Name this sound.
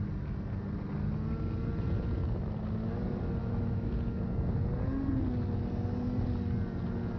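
snowmobile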